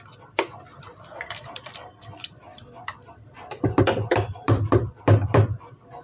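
Wooden spatula stirring chicken curry in an aluminium pot, knocking and scraping against the pot with scattered sharp clicks. A quicker run of heavier knocks comes between about three and a half and five and a half seconds in.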